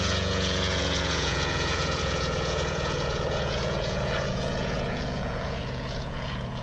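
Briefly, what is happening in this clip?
Propeller-driven warbird flying low passes.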